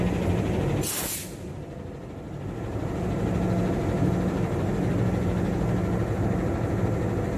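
CC206 diesel-electric locomotive idling with a steady hum. About half a second in, a short, loud burst of compressed air hisses out, typical of an air-brake release.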